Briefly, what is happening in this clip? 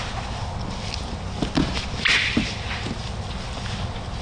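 Two grapplers rolling on foam mats.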